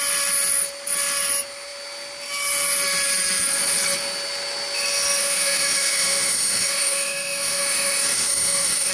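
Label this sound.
rotary tool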